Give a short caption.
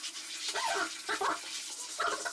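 Shiba Inu whining: a string of short cries that bend up and down in pitch, over a steady hiss of water.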